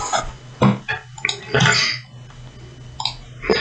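A few faint, irregular clicks of a computer mouse, with light desk knocks.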